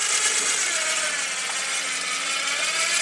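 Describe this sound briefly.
Electric drive of a go-kart loading stand running, lowering the kart from its tilted position down to level.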